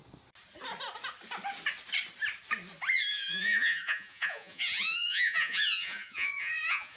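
A baby shrieks and squeals with laughter while a small dachshund yips, tugging at a crinkly plastic gift bag. The high, gliding cries come in quick runs from about half a second in.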